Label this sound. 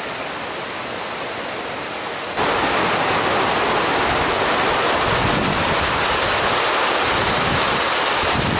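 wind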